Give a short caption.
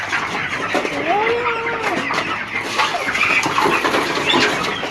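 A crowded flock of young chicks cheeping and chirping continuously as they feed.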